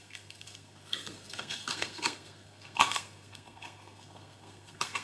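Cosmetics packaging being handled: scattered rustles and light clicks, with one sharp click about three seconds in and a quick run of clicks near the end.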